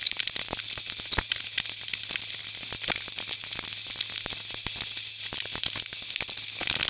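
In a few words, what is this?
rubber band loom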